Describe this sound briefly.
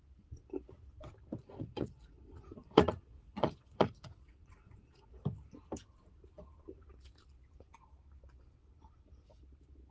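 Close-miked chewing and wet mouth sounds of eating grilled chicken and milkfish by hand, with finger licking.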